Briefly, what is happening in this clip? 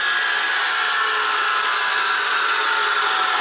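DEWET tool-and-cutter grinder running with its drive motors on: a loud, steady machine noise with a few whining tones that slowly sink in pitch.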